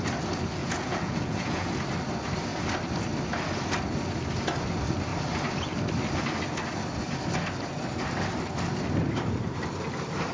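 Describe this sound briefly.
Massey Ferguson 35 tractor running and driving a Bamford Wuffler hay turner through its PTO shaft. It makes a steady loud mechanical din with a low rumble and constant rattling ticks from the machinery and hay.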